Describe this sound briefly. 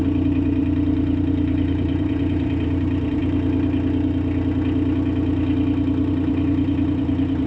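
Portable sawmill's small gasoline engine idling steadily at an even pitch.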